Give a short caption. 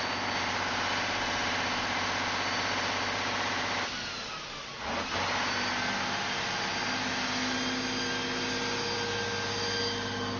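Diesel engine of an 8x8 trial truck running hard under load as it pushes through deep muddy water.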